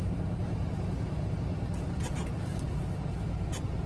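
Steady low rumble of a tractor-trailer's engine and road noise heard inside the cab while driving, with a few brief clicks around the middle.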